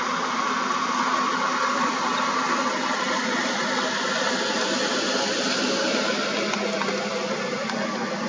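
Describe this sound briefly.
Vehicle engine idling: a steady low hum under a hiss, slowly growing louder.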